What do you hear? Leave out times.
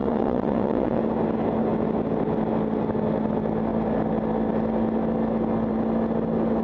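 Kawasaki Ninja 300 parallel-twin engine running at steady revs, heard from a camera mounted on the bike, over a constant rush of wind noise.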